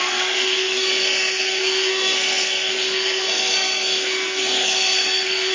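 Dirt Devil AccuCharge cordless handheld vacuum (BD10045RED) switched on: its motor spins up within a fraction of a second to a steady whine over rushing air, and it runs steadily as the nozzle is passed over carpet.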